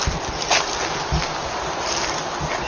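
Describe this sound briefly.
One person's footsteps walking along a woodland trail over fallen leaves, faint and irregular.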